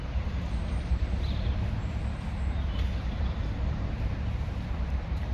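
BR Class 33 diesel locomotive 33002's Sulzer eight-cylinder engine idling steadily, a low, even sound.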